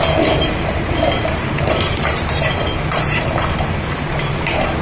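Metal kitchen utensils clinking and scraping as boiled corn kernels are spooned into a mixer-grinder jar, with a few sharp clicks about two to three and a half seconds in and again near the end.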